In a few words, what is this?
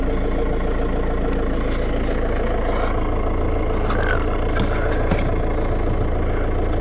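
car engine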